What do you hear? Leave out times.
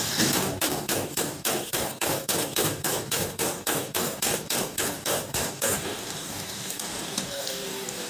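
A heat gun blows steadily.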